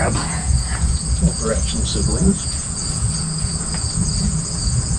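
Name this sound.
kitten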